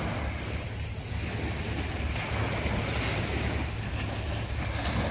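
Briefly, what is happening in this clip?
Small waves breaking and washing up a sandy beach.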